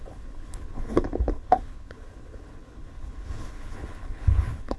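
Plastic screw lid of a large cream jar being twisted off by a gloved hand: a quick run of clicks and creaks about a second in, then softer knocks as the jar and lid are handled near the end.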